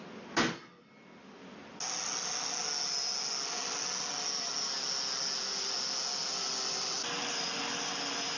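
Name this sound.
power tool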